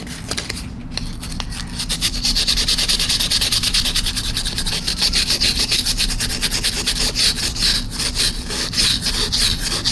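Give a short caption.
Rapid back-and-forth scrubbing by hand inside an oiled steel plate from an Ingersoll-Rand air impact, working off surface rust.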